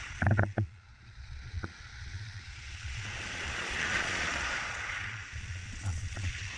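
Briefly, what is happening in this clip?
Ocean waves surging up a black pebble beach and drawing back.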